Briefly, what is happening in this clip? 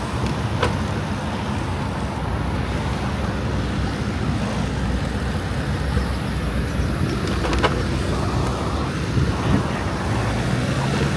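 Road traffic: car engines and tyre noise going by.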